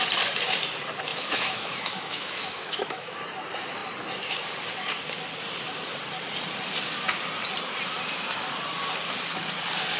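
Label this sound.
bird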